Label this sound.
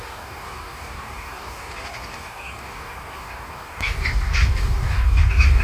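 crow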